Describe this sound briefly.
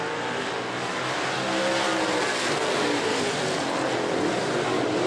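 Several dirt-track race cars running at racing speed around the oval, their engine notes rising and falling as they pass.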